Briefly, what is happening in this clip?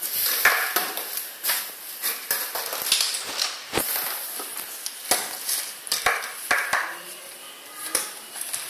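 A plastic water bottle crackling and crinkling as a cat grabs, bites and kicks at it, with irregular knocks of the bottle against a tiled floor.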